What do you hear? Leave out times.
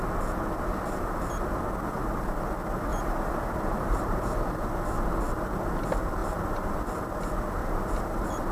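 Steady road and tyre noise with engine rumble inside a car cruising on a freeway, picked up by a dashcam's microphone.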